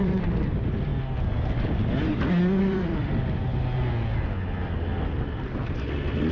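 Tuned Husqvarna 125 cc two-stroke dirt bike engine being ridden, picked up close at the handlebars. It revs high, eases off, revs up and falls again about two and a half seconds in, runs lower and steady for a few seconds, then picks up again at the end.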